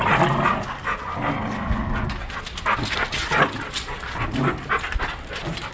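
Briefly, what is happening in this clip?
A pit bull and a small puppy playing tug over a rubber chew toy: dogs panting.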